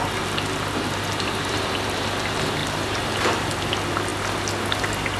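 Sliced shallots in heating oil in a frying pan, just starting to fry: a light steady sizzle with scattered small pops and crackles, two slightly louder ones near the start and about halfway. A low steady hum runs underneath.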